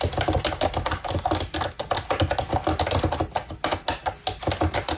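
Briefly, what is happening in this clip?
Typing on a computer keyboard.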